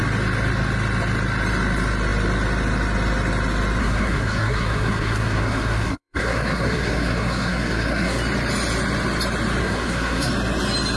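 Diesel engine of a small crawler dozer running steadily as it moves a mobile home, a low even drone. The sound cuts out completely for a split second a little past halfway.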